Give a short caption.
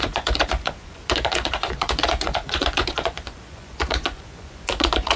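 Typing on a ROYCHE Disney Mickey Mouse retro membrane keyboard with round typewriter-style keycaps.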